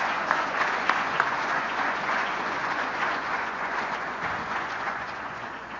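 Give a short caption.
Audience applauding, many hands clapping at once.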